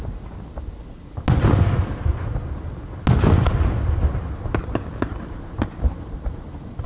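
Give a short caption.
Aerial firework shells bursting in quick succession.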